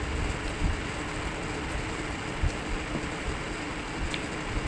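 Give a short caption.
Eating sounds from a person eating with chopsticks: scattered soft clicks and mouth sounds.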